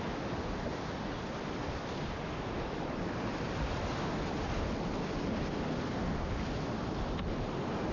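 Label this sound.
rapids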